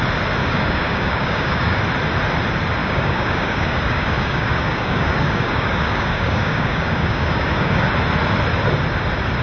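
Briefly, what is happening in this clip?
Hurricane-force wind and driving rain: a loud, steady roar that swells slightly in gusts.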